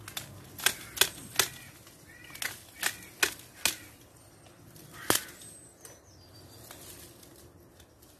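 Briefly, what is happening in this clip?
Long-handled hedge shears clipping a small conifer.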